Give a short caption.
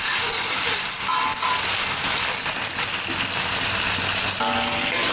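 Ground dried chilli paste and whole spices sizzling steadily in hot oil in a stainless steel wok, being sautéed until slightly crisp. A metal ladle stirs through it, with a few short ringing scrapes against the wok.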